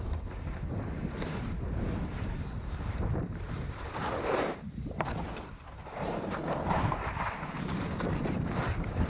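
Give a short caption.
Wind rushing over a worn camera's microphone during a downhill ski run, with the scrape of edges on packed snow.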